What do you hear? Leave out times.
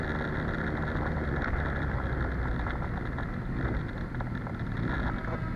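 Kawasaki Ninja sportbike engine running steadily at low speed, a low even rumble.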